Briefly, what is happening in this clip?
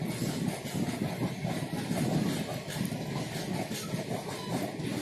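Indian Railways passenger coaches rolling past a platform as the train pulls out, with a steady rumble of wheels on rail and repeated clicking of wheels over rail joints.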